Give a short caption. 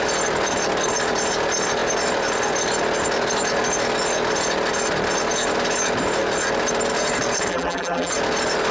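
YN30A petrol rock drill, a single-cylinder two-stroke, running steadily and hammering continuously as it drills into rock.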